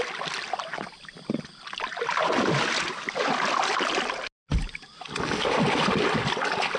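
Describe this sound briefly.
Water splashing and sloshing in irregular bursts as a man digs with a pickaxe and his hands into a muddy riverbank while standing in shallow water, with a few sharp knocks scattered through it.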